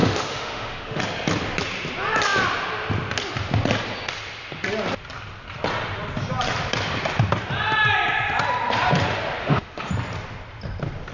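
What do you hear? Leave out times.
Ball hockey play on a hardwood gym floor: a run of sharp knocks from sticks clacking together and striking the ball, echoing in the hall. Players' voices call out several times, louder at moments through the play.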